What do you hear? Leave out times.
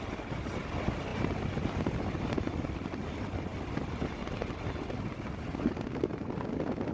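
Wind and road noise of a moving vehicle.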